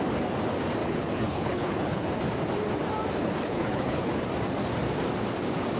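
FlowRider surf simulator's pumped sheet of water rushing steadily up and over the ride surface, a loud continuous roar of water.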